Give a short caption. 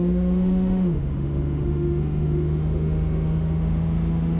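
Chrysler CM Valiant's newly replaced engine heard from inside the cabin on the road, running with its pitch stepping down and up as the throttle is eased and applied.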